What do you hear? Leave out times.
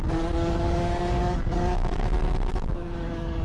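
Kawasaki KX100 two-stroke single-cylinder dirt bike engine at full throttle, winding up through the gears.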